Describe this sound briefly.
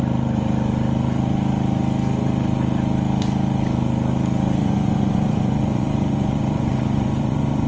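Small engine driving a water pump, running steadily at an even speed while a pond is pumped dry.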